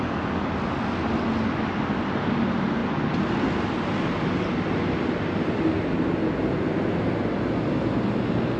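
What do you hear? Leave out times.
Steady city street traffic noise.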